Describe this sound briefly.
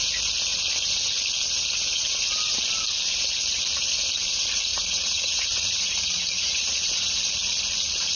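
Pieces of rohu fish frying in hot mustard oil in a kadai: a steady sizzle.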